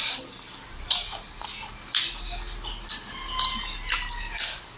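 Mouth sounds of a crisp breaded fried chicken fillet being bitten and chewed, with about five sharp crunches spread a second or so apart.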